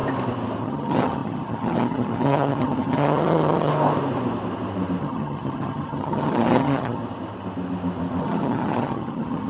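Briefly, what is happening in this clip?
Super Rod racing car engine revving hard under racing load, its pitch climbing and falling again and again as it accelerates and backs off.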